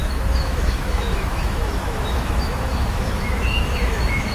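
Steady outdoor background noise with a low rumble, and faint bird chirps and whistles over it, including one falling call about three and a half seconds in.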